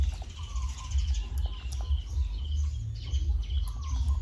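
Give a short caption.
Chickens clucking and calling.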